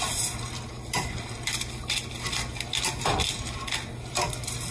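Hand pepper grinder twisted over a steel pot, giving a string of irregular clicks, while a spatula stirs and scrapes in the pot.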